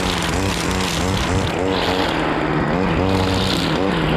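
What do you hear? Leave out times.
String trimmer (brushcutter) running at high speed while cutting grass and weeds along a roadside guardrail, its pitch rising and falling as the throttle varies.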